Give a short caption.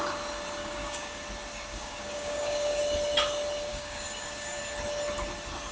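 Drill press spinning a small sanding drum while a briar pipe bowl is pressed against it and sanded: a steady motor tone under a rasping sanding noise.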